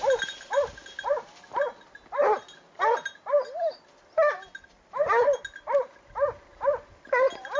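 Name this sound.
dog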